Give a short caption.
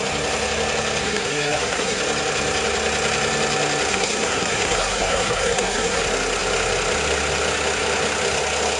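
Large boat-stacking forklift's engine running steadily while the forks lower a boat into the water, its low note shifting several times.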